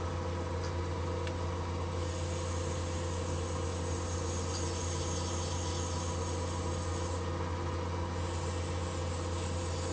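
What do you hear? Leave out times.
Small benchtop lathe running steadily with a constant low hum while a spinning tungsten button is sanded with sandpaper held against it. A hiss of paper rubbing on the metal comes and goes over the steady motor note.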